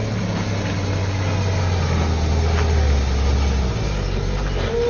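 Heavy vehicle engine running with a deep, steady drone, its pitch dropping a little about four seconds in. A steady higher tone starts just before the end.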